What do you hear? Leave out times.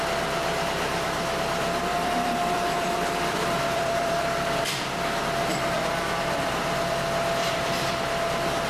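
Tractor engine running steadily while its rear-mounted bale cutter works a round silage bale, with a steady high whine held throughout. A few sharp knocks.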